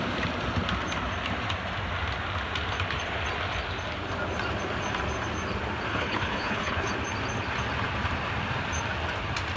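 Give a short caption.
OO gauge model steam train, double-headed by a Midland 4F and a Black Five, running along the track with a steady rolling rumble and faint clicking of wheels over rail joints.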